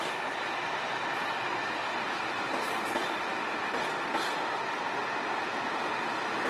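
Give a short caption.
Coaches of a TLK passenger train rolling past, the wheels clicking over rail joints under a steady rumble.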